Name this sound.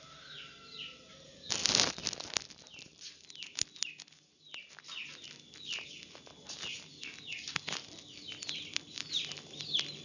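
bird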